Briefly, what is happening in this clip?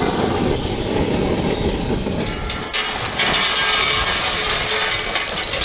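Handheld gas torch hissing steadily as it is held to a pile of wood kindling.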